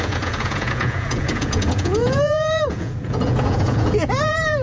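Flying Turns wooden trough coaster car running with a steady low rumble and a fast clattering over the first couple of seconds. A rider lets out two rising-and-falling whoops, the first about two seconds in, the second near the end.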